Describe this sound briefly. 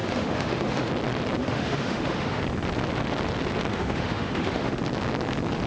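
DJI F550 hexacopter's brushless motors and propellers running, heard from its onboard camera with heavy prop-wash wind on the microphone and a faint thin high whine, as it sets down on grass.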